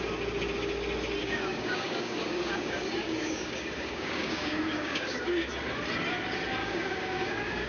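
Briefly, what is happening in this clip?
Steady low rumble of a vehicle running, with people talking.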